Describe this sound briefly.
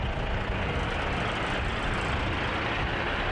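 A Volvo heavy-haulage tractor unit and its multi-axle trailer roll slowly past under a heavy load, with the diesel engine running and many tyres rumbling on the road.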